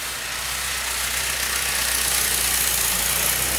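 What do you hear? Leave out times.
Tractor pulling a trailer passing close by.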